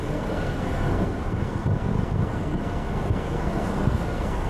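Unrenovated Tokyo Metro 02 series subway car running, heard from inside the car: a steady rumble of wheels on the track with a faint whine from its Toshiba IGBT-VVVF inverter.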